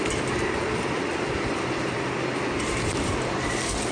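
Steady background hum and hiss, with light crackles and rustles as crisp fried anchovies are handled and moved from a steel bowl onto a plate. The crackles cluster about three to four seconds in.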